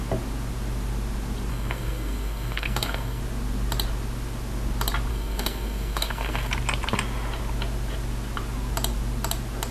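Scattered clicks of a computer mouse and keyboard, singly and in small quick runs, over a steady low electrical hum.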